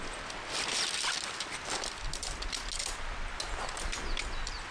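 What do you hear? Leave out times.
Camping gear being handled: rustling of a nylon pack and tarp, with many sharp clicks and clinks as a thin metal folding stand is pulled out and opened into a tripod.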